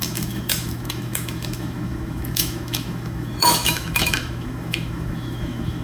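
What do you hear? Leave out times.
Snow crab leg shells being cracked by hand and snipped with kitchen scissors: scattered sharp cracks and snips.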